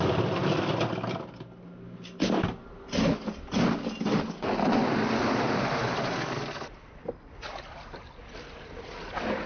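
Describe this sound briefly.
A few handling clicks and knocks.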